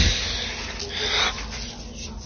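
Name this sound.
human voice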